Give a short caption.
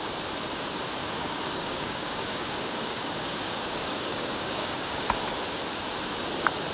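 Fell Beck's waterfall plunging down the main shaft into the cave chamber: a steady rushing hiss of falling water.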